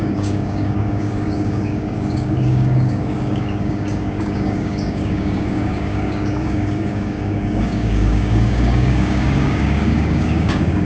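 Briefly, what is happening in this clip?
Aquarium pump humming steadily, with water trickling and small drips. The low rumble swells briefly a couple of times.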